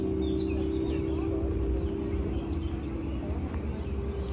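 Motorboat engine running with a steady hum, with birds chirping over it.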